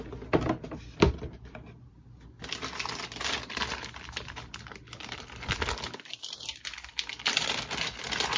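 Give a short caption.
Cardboard box being handled and opened: the flaps and packing slide, scrape and rustle, with a few sharp knocks.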